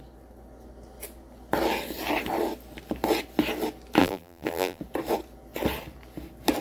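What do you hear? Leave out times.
Metal spoon stirring a thick mix of ice cream and milk in a bowl, scraping and knocking against the bowl.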